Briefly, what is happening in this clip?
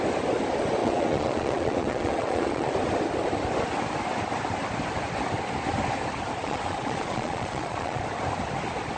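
Sea waves rolling in and breaking in choppy surf, a steady continuous wash of water.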